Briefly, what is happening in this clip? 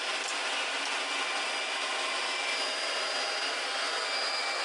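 Rolls-Royce RB211 turbofan on a Boeing 747-200 running at ground idle just after start, heard from the flight deck as a steady rushing noise with a thin high whine.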